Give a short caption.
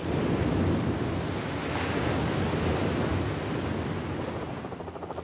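A sinking ship's hull going under: seawater churning and rushing.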